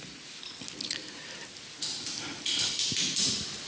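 A quiet pause picked up by a handheld microphone: a faint click about a second in, then soft breathy, rustling noises from about two seconds on. The video clip that was meant to play has no sound.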